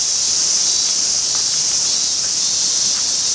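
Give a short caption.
Steady, high-pitched chorus of insects calling, with some pulsing calls.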